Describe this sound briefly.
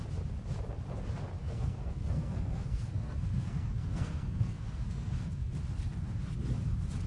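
Lava fountains along an erupting basaltic fissure: a steady deep rumble with frequent sharp pops and cracks from bursting spatter. Wind buffets the microphone.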